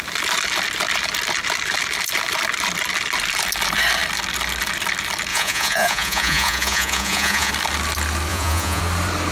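Slurping a drink through a plastic straw from a paper cup: wet sucking and gurgling with many small clicks, and one sharper, louder sound about five and a half seconds in.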